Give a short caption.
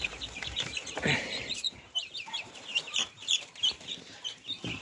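Chicks peeping.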